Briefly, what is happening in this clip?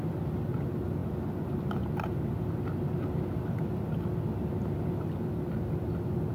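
Steady low machine hum with a few fixed low tones.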